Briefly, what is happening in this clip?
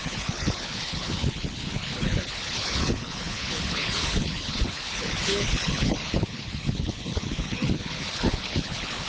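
Wind buffeting the microphone in uneven gusts, over small waves washing onto a sandy shore.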